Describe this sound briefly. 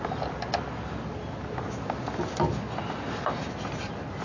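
Front-axle 4WD disconnect actuator being worked off the axle housing by hand: faint rubbing and scraping of plastic on metal, with a few light clicks and knocks.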